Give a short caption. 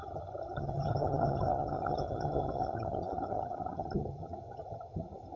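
Muffled underwater rumble and gurgling water noise.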